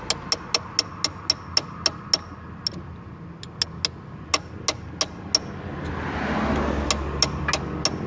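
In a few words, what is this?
wrench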